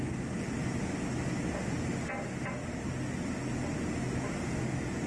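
Steady, loud machinery drone with a constant low hum, and two light metallic clicks about halfway through from a hex key working the set screws of a shaft flange bearing.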